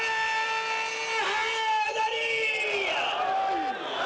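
A single amplified man's voice holds a long, high chanted note for about three seconds, breaking briefly twice, then slides down in pitch near the end.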